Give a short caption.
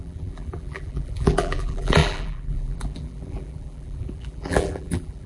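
Sharp plastic clicks from a squeeze bottle of children's shampoo being opened and handled.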